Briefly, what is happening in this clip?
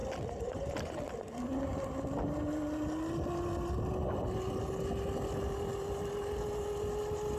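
Razor E200 electric scooter under way.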